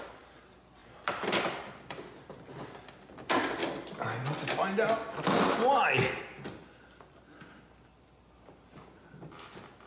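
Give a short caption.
Porsche 991 tail-light unit being pushed and worked against the rear bodywork.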